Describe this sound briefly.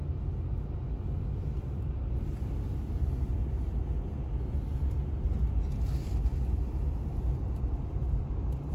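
Steady low rumble of a vehicle driving, heard from inside the cabin: engine and tyre noise on a snow-covered road.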